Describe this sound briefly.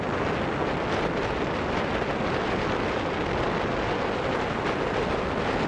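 Steady wind rushing over the microphone of a moving motorcycle, with the bike's running noise underneath.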